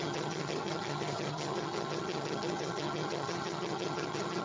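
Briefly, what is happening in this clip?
CNY E900 computerized embroidery machine stitching a design on a test run, its needle mechanism running in a rapid, steady rhythm.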